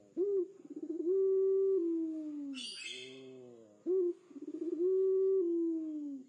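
Indonesian local puter (Barbary dove) cooing twice: each coo is a short note, a quavering roll, then a long drawn-out note that falls in pitch, the mournful style likened to crying. A brief hiss comes between the two coos.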